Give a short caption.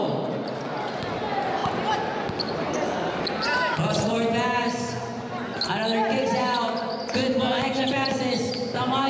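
Basketball bouncing on the court during live play, mixed with a crowd's voices and shouts in a large, echoing gymnasium.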